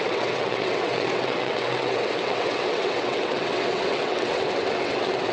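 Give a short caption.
OO gauge model train of open wagons rolling along the track.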